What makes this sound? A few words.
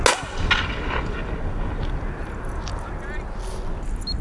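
shotgun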